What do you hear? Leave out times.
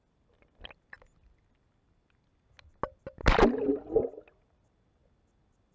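Action camera in its waterproof housing being handled as it comes out of the lake on its rope: a couple of faint clicks.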